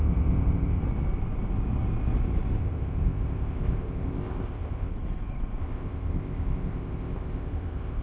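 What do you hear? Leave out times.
Honda ST1100 V4 sport-touring motorcycle cruising at a steady speed: a dense, even rush of wind and road noise with the engine's faint steady hum beneath.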